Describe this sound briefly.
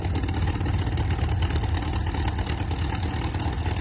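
de Havilland Mosquito's twin Rolls-Royce Merlin V12 engines idling steadily on the ground, an even low drone.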